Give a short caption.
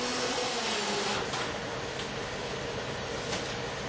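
Countertop blender blending an iced coffee frappé with banana and milk.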